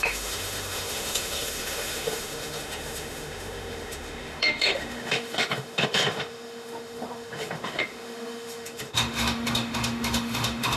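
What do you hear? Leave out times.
Water running into a ceramic toilet tank with a steady hiss.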